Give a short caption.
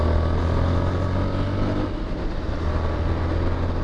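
Motorcycle engine running under way as it is ridden, heard from the rider's helmet with road and wind noise.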